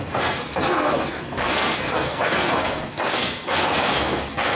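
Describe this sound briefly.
Repeated blows landing on a wrestler cornered against the ring ropes.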